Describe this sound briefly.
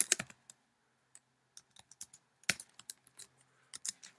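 Typing on a computer keyboard: quick runs of key clicks in bursts, broken by short pauses in the later part.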